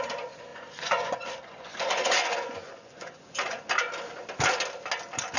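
Aluminium extension ladder fitted with a stabilizer rattling and clanking as it is walked upright and set against a metal building wall: a series of metallic clanks, some ringing briefly, about every second.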